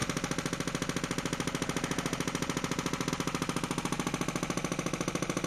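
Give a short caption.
Hydraulic breaker on a CAT mini excavator hammering a concrete slab in a rapid, continuous stream of blows.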